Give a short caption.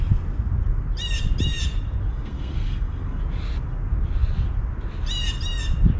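A bird giving short, harsh, crow-like calls in pairs.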